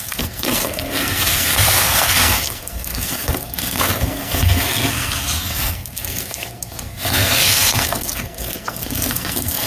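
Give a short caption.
A sponge scrubbing a thick paste of Comet cleanser, baking soda and lemon around a stainless steel sink, in irregular wet rubbing strokes with short pauses between them.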